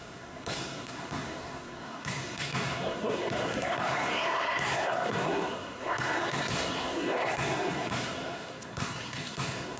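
Volleyball bounced on a hardwood gym floor, a few separate sharp knocks ringing briefly in the hall, with voices calling out in the middle.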